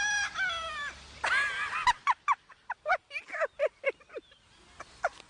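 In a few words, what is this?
rooster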